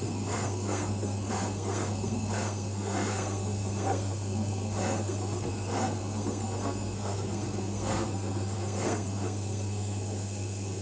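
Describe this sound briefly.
Vulcan FC500 flatbed cutting plotter cutting and creasing a sheet of card: a steady machine hum with a run of short clicks and scraping strokes from the moving tool head.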